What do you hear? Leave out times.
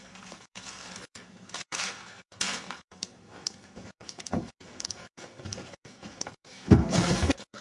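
Household noises played backwards.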